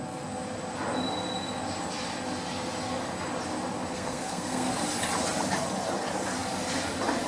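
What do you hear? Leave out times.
Lift car travelling in its shaft.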